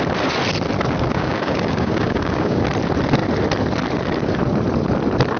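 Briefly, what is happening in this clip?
Heavy wind buffeting the microphone from riding in an open-top dune buggy, with the buggy's engine and tyres running underneath. The sound is steady throughout.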